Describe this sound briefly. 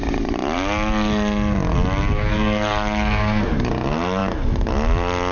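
O.S. GT55 single-cylinder two-stroke gasoline engine of a Slick 540 RC aerobatic plane in flight, its pitch repeatedly falling and rising as the plane manoeuvres and the throttle changes.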